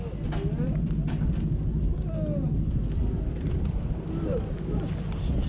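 Indistinct distant voices over a steady low rumble of wind on the microphone.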